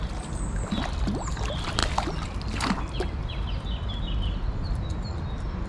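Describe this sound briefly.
A small hooked pike splashing and swirling at the surface as it is played and reeled in, in irregular short splashes.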